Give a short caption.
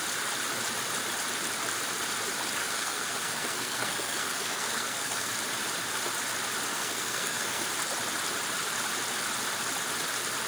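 Shallow river rushing steadily over rocks, an even, unbroken flowing-water sound.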